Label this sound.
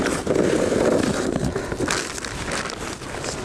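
plastic bag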